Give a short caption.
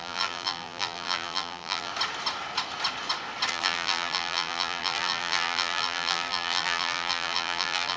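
Battery-powered Dah Yang Playful Penguin Race toy running.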